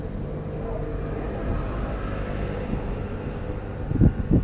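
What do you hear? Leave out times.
Steady wind and road rumble on a bicycle-mounted camera's microphone while riding.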